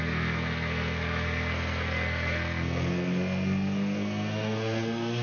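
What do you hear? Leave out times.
Turbocharged Honda B18 non-VTEC four-cylinder in an EK Civic on a chassis dyno, making a full-throttle pull under boost.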